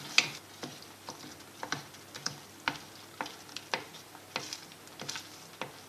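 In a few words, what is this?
wooden spoon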